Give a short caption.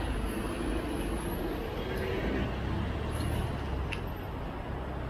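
BMW X5 SUV's engine running as the car moves off slowly at close range.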